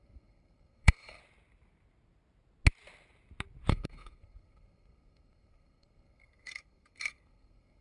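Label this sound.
pistol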